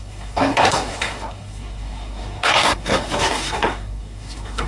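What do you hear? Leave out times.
Hands handling a metal computer tower and the parts inside it: scattered knocks, clicks and rattles of the sheet-metal case, cables and components, over a steady low hum.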